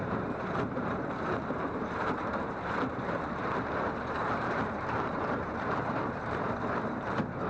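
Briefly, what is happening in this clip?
Welger AP 53 conventional small-square baler running off a Fordson Dexta tractor, with the tractor engine and the baler's pickup and plunger working steadily as straw is fed into the pickup.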